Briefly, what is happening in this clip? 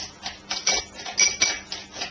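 Fresh banana being muddled in a glass.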